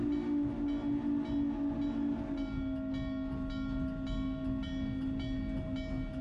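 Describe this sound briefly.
Norfolk & Western 611's steam whistle blowing.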